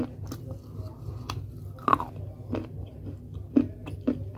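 Close-up crunching and chewing of dry clay pot pieces in the mouth: irregular crisp crunches a few times a second, the sharpest about two seconds in and again near four seconds, over a low steady hum.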